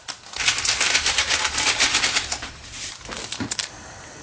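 Foil sachet of tamarind soup-base powder crinkling as it is shaken out over a pot, a rapid patter of small crackles for about three seconds. A few separate clicks follow, then a steady faint hiss.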